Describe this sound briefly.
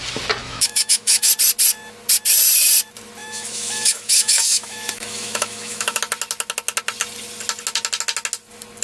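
Cordless drill boring a hole through a motorcycle swingarm with an intermediate-size bit in short stop-start bursts, the bit chattering in a fast run of clicks.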